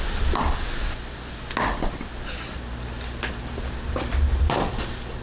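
Sharp knocks, about five at irregular intervals, of a piece of reef aquarium rock being struck to split it into shelf rocks; it does not break.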